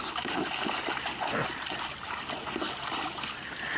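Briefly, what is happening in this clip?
English bulldog in a plastic paddling pool.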